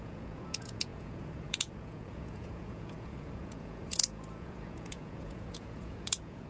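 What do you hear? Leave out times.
Small plastic Gundam model kit parts clicking as they are pressed and snapped together by hand: a handful of short sharp clicks, several in quick pairs, over a faint steady hiss.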